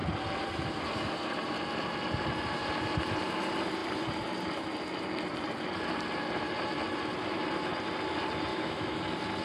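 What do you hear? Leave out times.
Sur-Ron X electric dirt bike's motor whining steadily while riding.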